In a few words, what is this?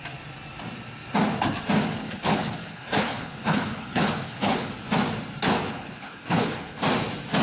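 hammer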